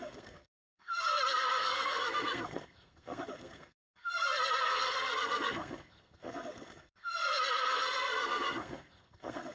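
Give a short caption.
Mare whinnying.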